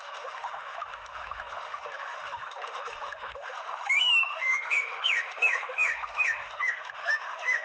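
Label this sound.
leafbird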